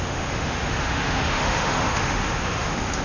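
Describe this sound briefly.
Car passing on the road alongside.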